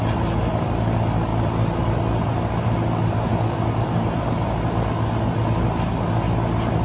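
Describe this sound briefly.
A steady low mechanical hum with an even, unchanging pitch.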